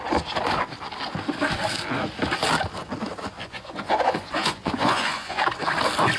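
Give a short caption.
Gloved hands handling and opening a paperboard retail box holding two plastic bottles: continuous rustling and scraping of cardboard and nitrile glove, with many sharp clicks and taps and the tearing of a glued flap.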